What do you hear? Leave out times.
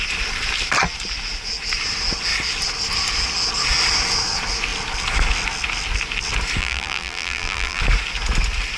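Insects chirring in a steady high band over the crunch and rattle of a mountain bike rolling along a gravel dirt trail.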